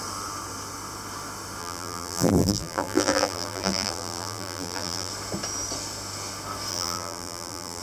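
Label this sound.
preheater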